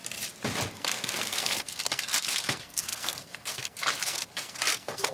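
Plastic grocery packaging and a reusable shopping bag rustling and crinkling as groceries are unpacked onto a counter, with many short irregular crackles and light knocks.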